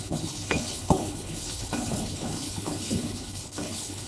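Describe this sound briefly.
Paneer cubes sizzling in oil and ghee in a nonstick frying pan while they are stirred and turned, with frequent light knocks and scrapes against the pan.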